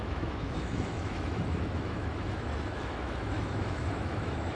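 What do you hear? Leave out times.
Log wagons of a freight train rolling past, with a steady rumble and clatter of wheels on the rails.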